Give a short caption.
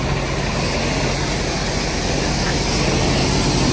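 Toter home towing a long enclosed car trailer at a crawl, its engine running with a steady low hum that slowly grows louder.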